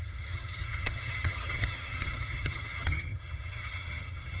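Wind buffeting an action camera's microphone over the scraping hiss of a snowboard sliding on snow, with a run of six sharp clicks about a second in; the sliding hiss and clicks stop about three seconds in, leaving mostly wind.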